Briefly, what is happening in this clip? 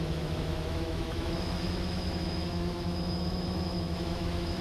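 Blade 350 QX3 quadcopter's four brushless motors and propellers buzzing in flight, heard close up from the camera mounted on its frame.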